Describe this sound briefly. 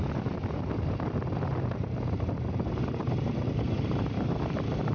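Motorbike engine running steadily at riding speed, with wind rushing over the microphone.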